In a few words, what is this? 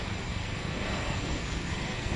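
RC airplane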